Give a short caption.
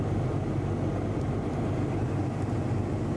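Light single-engine plane's engine and propeller running steadily, heard from inside the cabin on the landing approach.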